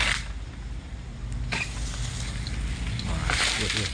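Oil palm fronds being cut and pulled down with a long-poled harvesting sickle: a short sharp scrape at the start, then a long rustle of fronds that swells near the end.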